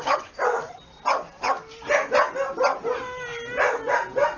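German Shepherd barking and yipping in quick short calls, about two to three a second, with one longer drawn-out whine about three seconds in.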